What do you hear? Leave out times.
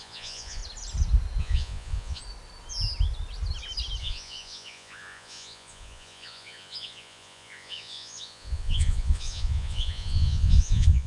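Songbirds calling on a creek bank, broken by a few spells of deep rumble on the microphone.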